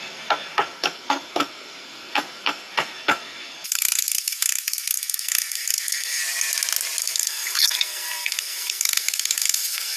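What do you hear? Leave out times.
Hatchet chopping a cedar pole.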